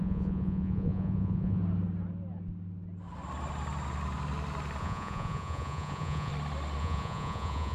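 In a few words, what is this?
aircraft engine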